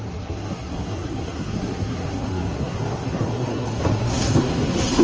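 Regio 2N double-deck electric multiple unit running past on the far track and moving away: a steady rumble of wheels on rail under a faint motor hum. A few short hissing bursts come in the last two seconds.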